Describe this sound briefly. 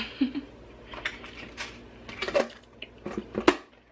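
Scattered light knocks and clatter.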